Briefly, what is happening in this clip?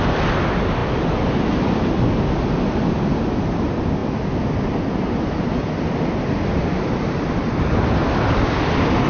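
Ocean surf breaking on a sandy beach, with foam washing up and back over the sand: a steady rush that swells each time a wave breaks.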